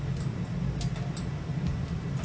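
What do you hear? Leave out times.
Scattered light clicks and taps from LED backlight strips being handled and pressed onto a TV's metal backplate, over a steady low hum.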